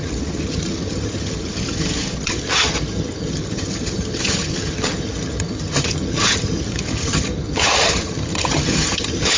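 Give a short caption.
Hands scooping, squeezing and crumbling a dry, powdery pink mass mixed with confetti bits.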